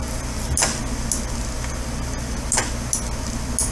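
Computer mouse clicking about half a dozen times at uneven intervals, over a low steady hum.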